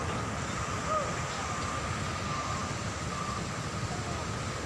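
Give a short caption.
Floodwater pouring over the edge of a road and cascading down a concrete embankment: a steady rush of water.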